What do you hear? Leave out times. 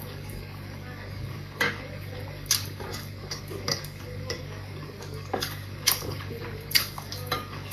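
Eating by hand from a ceramic plate: scattered light clicks and taps of fingers and food against the plate, with chewing, over a steady low hum.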